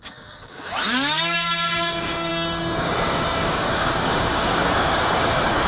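Skywalker X6 flying wing's electric motor spinning up quickly to full throttle at launch, its whine rising and then holding steady. Loud rushing wind and propeller noise soon drowns it out as the plane flies away low and climbs.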